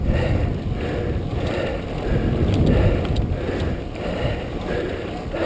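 Steady wind rushing over the microphone of a bicycle coasting fast down a paved mountain road, mixed with the tyres' road noise.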